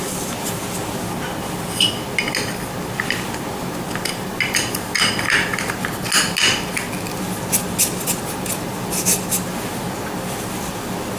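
Light clicks, taps and rubbing as hands handle a Nikon AF-S Nikkor 85mm f/1.4G camera lens. The clicks are scattered irregularly through the middle, and the sharpest come a little past halfway.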